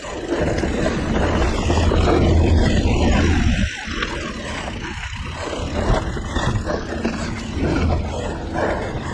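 Riding a mountain bike on dirt singletrack: wind rushing over a chest-mounted action camera's microphone, with tyre rumble and the bike rattling over bumps. It is loudest about one and a half to three and a half seconds in.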